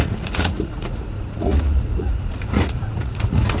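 A few sharp clicks and knocks as a catfishing rod and reel are handled and lifted out of a rod holder in a boat, over a low steady hum that comes in about a second in.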